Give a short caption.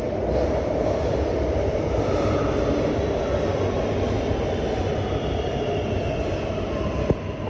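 A six-car metro train arriving in an underground station, with a heavy rumble of wheels and running gear. Several whining tones fall steadily in pitch as the train slows.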